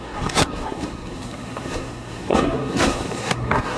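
Boot footsteps and shuffles on a hard floor, with a few short sharp knocks scattered through.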